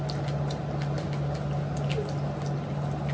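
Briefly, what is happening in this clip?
Small clicks, crunches and liquid squishes of panipuri shells being cracked, filled with pani and eaten, over a steady low hum.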